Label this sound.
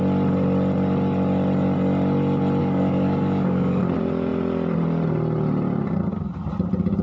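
motorcycle engine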